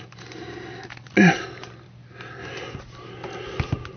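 Soft breathing and faint handling noise as a plastic action figure is held and positioned. A short grunt falls in pitch about one and a half seconds in, and a few light plastic clicks come near the end.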